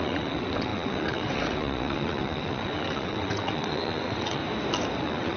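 Close-up mouth sounds of eating jalebi: chewing and biting, with a few short sharp clicks, over a steady background hiss carrying a faint high whine.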